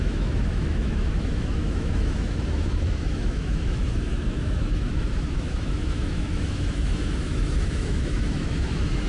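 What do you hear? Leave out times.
Road traffic on rain-wet streets: a steady low rumble of passing vehicles.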